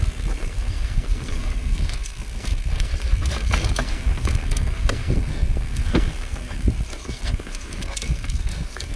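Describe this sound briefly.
Transition Sentinel mountain bike riding down a rocky dirt singletrack: a steady heavy low rumble with frequent sharp clicks and rattles as the bike rolls over rock and dirt.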